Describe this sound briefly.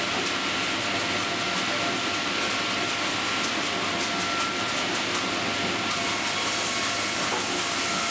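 StrojCAD D9 double-bladed circular sawmill running: a loud, steady machine din with several steady whining tones, as sawn boards are carried out on its roller conveyor.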